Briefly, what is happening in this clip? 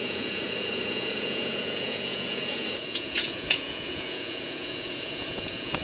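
Small metallic clicks as steel file and band-saw-blade strips are stacked together.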